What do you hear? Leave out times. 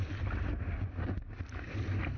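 Whitewater rushing and splashing over a surfboard-mounted camera as a surfer paddles prone through broken waves, with a heavy low rumble of water and wind buffeting the microphone and many sharp splashes.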